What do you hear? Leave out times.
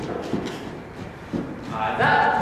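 Dull hoofbeats of a horse cantering on the soft dirt footing of an indoor arena, a series of muffled thuds.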